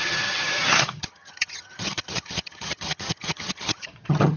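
Cordless drill-driver running for about a second as it snugs down a differential cover bolt, with a steady whine, then a quick run of sharp clicks, about five a second.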